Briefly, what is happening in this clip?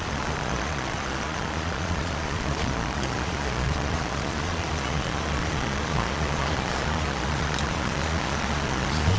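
Indistinct background voices over a steady low rumble of ambient noise.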